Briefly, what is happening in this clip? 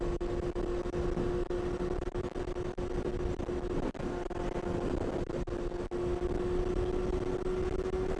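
Honda CBR600 F4i inline-four engine running at a steady freeway cruise.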